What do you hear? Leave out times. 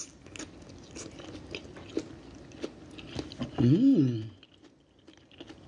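A person chewing a mouthful of sautéed vegetables, with many small wet mouth clicks.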